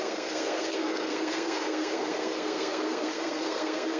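Airport shuttle train running: a steady rumble of wheels and motors with an unchanging low hum.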